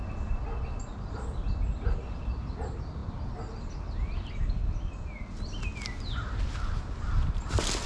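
Birds chirping with short rising and falling notes in woodland. In the last second or two come footsteps on dry leaf litter and brush, the loudest sound here.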